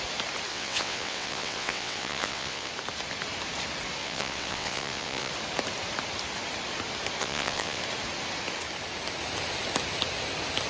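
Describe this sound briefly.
Steady rain, with scattered sharp taps of drops striking an umbrella canopy held overhead.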